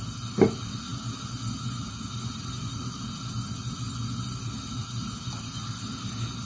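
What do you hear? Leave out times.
Chopped onions sizzling as they fry in oil in a wok, with a few knocks of the spatula against the pan as they are stirred.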